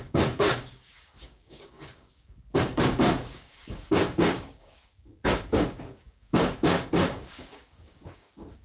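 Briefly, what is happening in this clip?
A mallet knocking the parts of a solid pine wardrobe together, in several quick runs of sharp wooden knocks with pauses between them.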